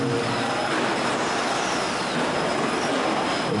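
Radio-controlled off-road cars racing on a dirt track: a dense mix of motor whine and tyre noise, with a few sharp knocks.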